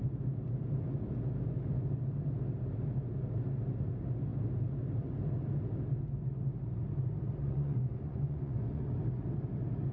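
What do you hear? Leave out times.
Steady cabin noise of an Airbus A330-300 in cruise: the drone of engines and airflow, a low, even hum that does not change.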